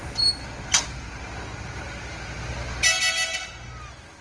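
Small electric concrete mixer running with a steady low rumble, a sharp metallic knock about a second in. A vehicle horn gives a short toot about three seconds in.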